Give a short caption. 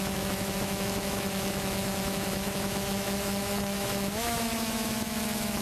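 DJI Phantom quadcopter's electric motors and propellers whining steadily in flight over a constant hiss, picked up close by the on-board camera.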